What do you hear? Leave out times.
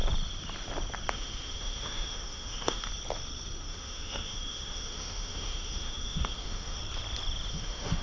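Night insects chirring steadily in a high, unbroken chorus. Scattered clicks and scuffs of footsteps on a dirt track sound over it.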